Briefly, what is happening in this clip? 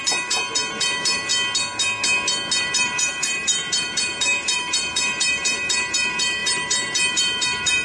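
Approaching freight locomotive's Leslie RS5T air horn sounding a series of long blasts with one short one, the standard warning for a grade crossing.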